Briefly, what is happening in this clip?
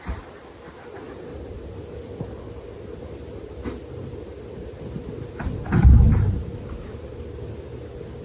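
A steady high insect drone, like crickets, with a few light knocks.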